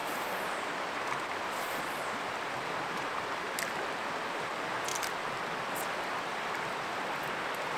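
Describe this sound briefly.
Steady rushing of a creek's fast spring-flood water.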